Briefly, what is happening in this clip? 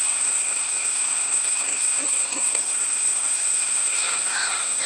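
Steady high-pitched drone of an insect chorus.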